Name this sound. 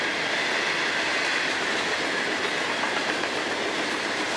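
freight train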